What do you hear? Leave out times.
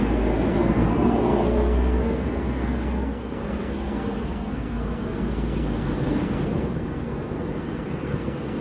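Busy city road traffic.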